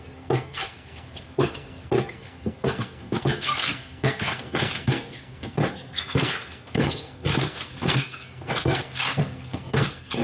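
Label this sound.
angle grinder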